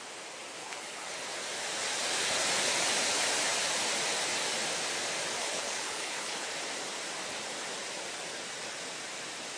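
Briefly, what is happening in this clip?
Storm rain and wind making a steady rushing hiss.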